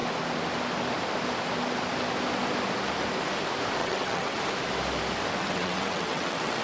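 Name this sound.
river rapids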